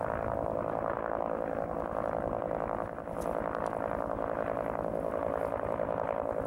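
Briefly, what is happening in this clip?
Firefighting helicopter flying overhead: a loud, steady, fast rotor chop with steady engine tones beneath it.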